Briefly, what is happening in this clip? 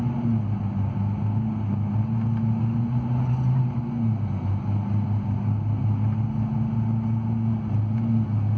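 Scania DC13 440 hp diesel engine of a double-decker coach running under way, heard from inside the cabin as a steady low drone whose pitch shifts a few times.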